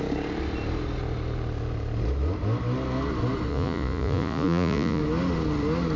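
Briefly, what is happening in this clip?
Snowmobile engine heard from on board, its pitch rising and falling over and over as the throttle is worked on the ride, over steady wind and track noise.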